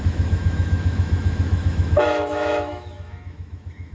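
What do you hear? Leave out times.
Amtrak GE Genesis P42DC diesel locomotive running with a deep, steady, throbbing rumble.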